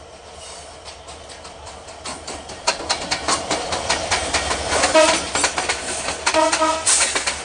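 A train rolling in along the track, its wheels clicking over the rail joints and growing louder. About five seconds in the locomotive gives a short horn blast, and a second one comes about a second and a half later.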